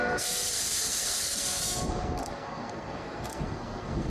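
A locomotive-hauled train pulling out: a 185-series coach towed by an EF64 electric locomotive rolls away over the rails with a low rumble. A steady whine of several tones is heard at first, cut about half a second in by a loud hiss of released air lasting under two seconds.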